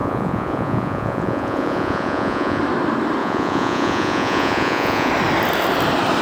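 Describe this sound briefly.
Boeing 757-300 airliner landing.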